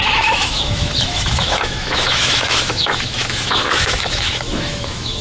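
Paper pages of a thick book being turned, with several short, crisp rustles. A brief animal call near the start.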